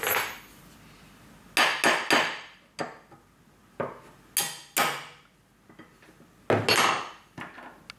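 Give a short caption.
Steel spokes and small fixings clinking and knocking against a metal wheel rim as the spokes of a model traction engine's rear wheel are fitted loosely by hand.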